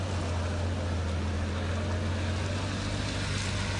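A vehicle engine running steadily at low speed: an even, low hum under a light hiss.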